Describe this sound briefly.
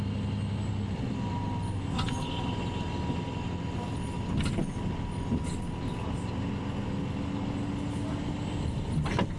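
Onboard sound of a 2014 Mercedes-Benz Citaro C2 K city bus, its OM936 six-cylinder diesel running with a steady low hum, with scattered rattles and knocks from the body.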